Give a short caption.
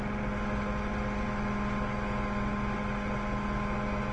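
Mosquito ultralight helicopter's engine and rotor running steadily in cruise flight, heard from inside the cockpit as a constant drone.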